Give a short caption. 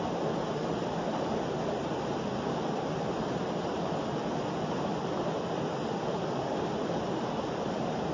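Steady, even rush of water from a creek waterfall in a rocky canyon.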